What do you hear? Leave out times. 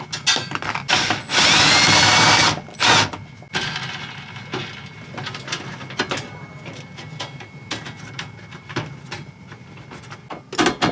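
Fasteners being worked on the thin sheet-metal case of a portable diesel heater.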